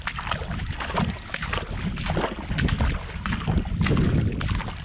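Footsteps wading through shallow, muddy paddy water, a run of irregular splashes and sloshes, with wind rumbling on the microphone.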